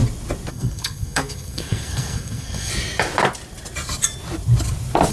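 Irregular light clicks and metallic taps as stiff solid-core heater wires are pressed and tucked down against a tube amp's metal chassis, about a dozen small knocks spread unevenly.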